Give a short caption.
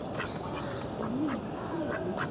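Mallard ducks quacking and foraging in wet leaf litter, with many short scattered clicks and a couple of sharper taps.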